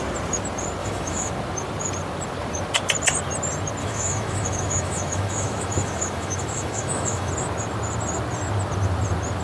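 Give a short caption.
Blue tit nestlings begging for food.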